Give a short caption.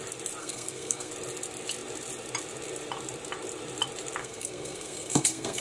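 Fried rice sizzling in a pan as a wooden spatula stirs and scrapes through it, with sharp taps of the spatula against the pan now and then.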